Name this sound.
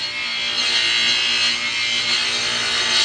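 table saw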